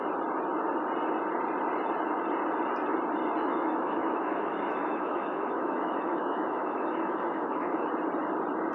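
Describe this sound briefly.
Steady road and tyre noise of a car driving along a highway, heard from inside the car.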